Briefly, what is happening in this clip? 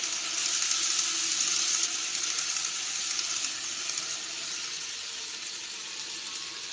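KATO N-gauge E233 series model train running on its track.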